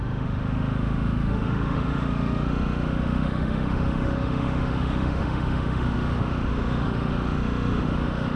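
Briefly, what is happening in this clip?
Motor scooter under way on a road: a steady engine drone mixed with wind and road noise.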